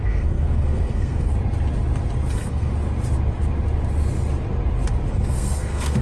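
Car engine running, heard from inside the cabin as a steady low rumble. A short clatter comes about six seconds in.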